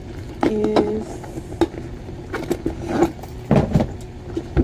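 Michael Kors Mercer Gallery bucket bag being turned over and handled: a few scattered light clicks and taps.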